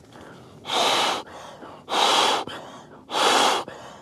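A person blowing up an air mattress by mouth, breathing hard between blows into the valve: three loud breaths, each about half a second long, coming about every 1.2 seconds, with quieter blowing between them.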